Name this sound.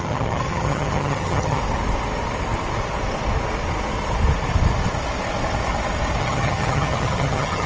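truck engine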